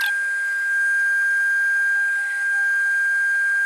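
Benchtop laboratory centrifuge spinning at 12,000 RPM, giving off one steady, high-pitched whine.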